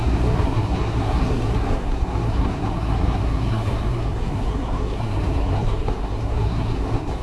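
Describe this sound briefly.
BMW R1200RT boxer-twin engine running at road speed under heavy wind and road noise.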